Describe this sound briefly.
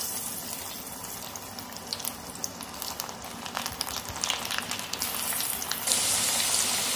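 Tapioca and chana dal vada batter deep-frying in hot oil.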